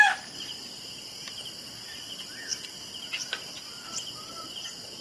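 The last of a rooster's crow cuts off just after the start, leaving a steady chirring of crickets or other insects. Over it come a few faint clicks as a drone remote controller is handled.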